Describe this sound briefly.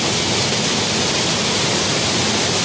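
Small shallow stream flowing over its bed: a steady, even sound of running water.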